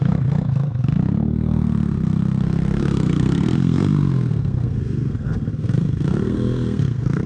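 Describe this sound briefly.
X-Motos 125 pit bike's single-cylinder four-stroke engine revving hard under load on a steep sandy climb, its pitch rising and falling again and again as the throttle is worked.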